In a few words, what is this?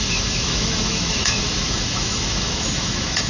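click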